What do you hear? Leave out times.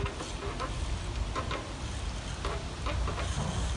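Sparse, irregular clicks from a mountain bike's rear freewheel hub ratcheting as the bike rocks back and forth in a trackstand, over a low steady rumble.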